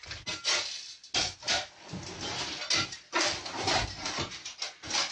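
Irregular clunks, knocks and scrapes of hand tools and debris as the floor of a stripped-out steel narrowboat hull is being ripped out.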